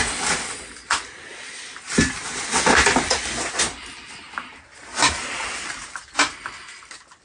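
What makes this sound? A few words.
footsteps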